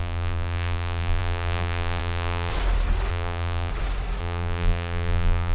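Lada Niva VAZ-21213 driven hard through snow: the engine revs under load while the wheels spin and throw up snow, under heavy wind rumble on the microphone. The engine note climbs about halfway through.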